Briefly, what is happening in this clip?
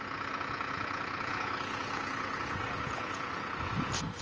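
Fire engine idling steadily.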